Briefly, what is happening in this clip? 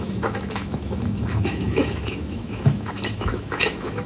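A person biting into and chewing a soft flour-tortilla burrito filled with rice, chicken and black beans. The chewing is faint, with irregular small wet mouth clicks.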